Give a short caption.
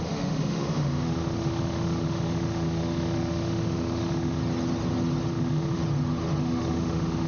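Boat's outboard motor running steadily at speed, driving the hull through the water.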